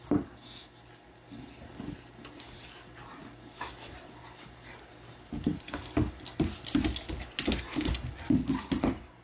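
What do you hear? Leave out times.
Two dogs play-fighting.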